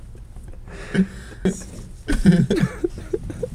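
A man stifling laughter in short bursts: a louder burst about two and a half seconds in, followed by a run of quick short pulses.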